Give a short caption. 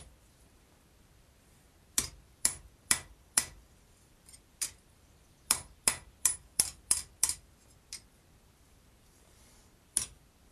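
Blacksmith's hand hammer striking a red-hot steel bar on an anvil.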